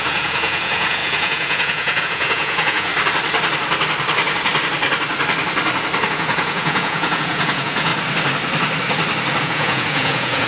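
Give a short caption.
Steam locomotive 5917, a 59 class, running past with its train.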